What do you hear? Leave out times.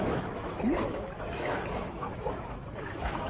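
Sea water sloshing and splashing close to the microphone: a steady wash of water with irregular splashes.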